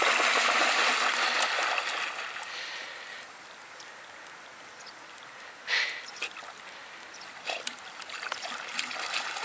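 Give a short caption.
A dog running and wading through shallow river water over pebbles.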